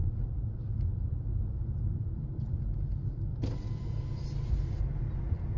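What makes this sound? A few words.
rumble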